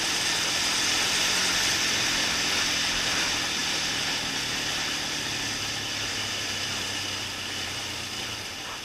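Suzuki LT-Z400 quad's single-cylinder four-stroke engine running at low revs under a steady hiss of wind and road noise, the whole sound slowly fading toward the end.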